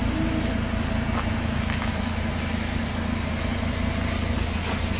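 Volvo S60's five-cylinder engine idling steadily, heard from behind the car near the exhaust.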